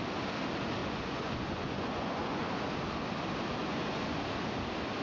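Whitewater rapids rushing: a loud, steady, even wash of churning river water.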